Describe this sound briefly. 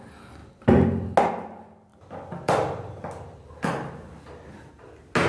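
Sharp plastic clicks and knocks, about half a dozen loud ones with smaller taps between, as the side locks of a plastic Kerovit flush cistern's lid are pressed and snapped back into place.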